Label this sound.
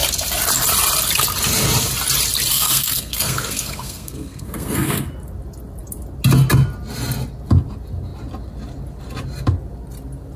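tap water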